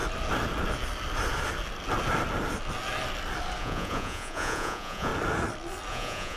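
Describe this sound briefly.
Electric off-road motorbike ridden over dirt bumps: a whine that comes and goes over a rumble of tyres, with irregular knocks and rattles from the bumps.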